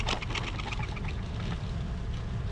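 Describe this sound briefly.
Wind buffeting the microphone of a camera on a moving bicycle, a steady low rumble.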